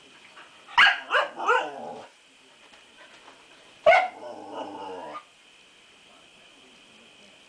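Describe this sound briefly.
A six-month-old Siberian Husky puppy barking at her own reflection, which she takes for another dog.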